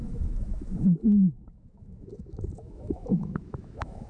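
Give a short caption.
Underwater sound picked up by an action camera in its housing: a muffled low rumbling of moving water with gurgles and small clicks.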